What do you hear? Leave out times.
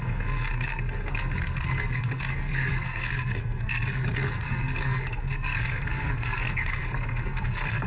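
An off-road vehicle's engine running steadily at low speed over a rough trail, with frequent short knocks and rattles from the bumps and rocks.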